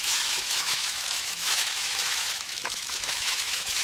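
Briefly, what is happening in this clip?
Hands in thin plastic gloves kneading marinated raw pork: a steady crinkly, crackling rustle of the plastic with wet squishing of the meat, and a few faint clicks.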